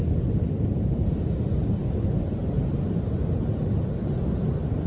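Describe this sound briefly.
Ocean surf still heavy after a winter storm, crashing and rolling onto a sandy beach: a steady low rumble of breaking waves.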